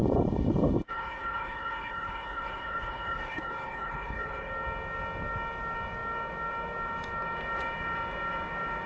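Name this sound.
electric locomotive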